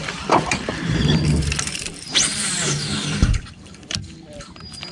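Baitcasting reel being cranked, a whir lasting a few seconds that stops about three and a half seconds in, with sharp clicks and a knock, the loudest about half a second in and another about four seconds in.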